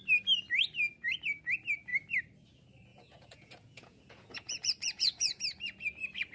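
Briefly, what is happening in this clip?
Greater green leafbird (cucak ijo) singing in three bursts of rapid, sharp notes, the first stepping down in pitch and the last leaping between high and low notes.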